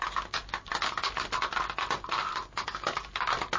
Plastic rustle
I created this sound to mimic the sound of soldiers walking, only the sound of their gear moving and rattling. I created it moving some electric cables :)
plastic, walking, weapons, rattling, uniform